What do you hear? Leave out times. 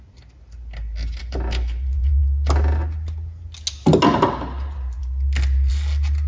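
Scattered clicks, taps and knocks of hands and a screwdriver working loose hoses, clamps and plastic fittings on a Nissan GT-R's intake piping.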